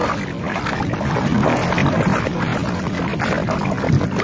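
Feet wading through ankle-deep seawater, with uneven splashing and sloshing at each step.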